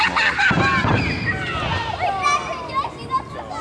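A crowd of many voices, children among them, talking and calling out over one another, with a dull low boom about a second in.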